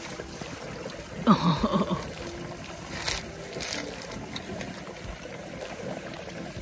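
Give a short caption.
Waste water from an RV's holding tank rushing through a flexible sewer hose into a dump station inlet.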